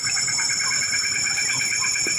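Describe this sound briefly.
Outdoor nature ambience.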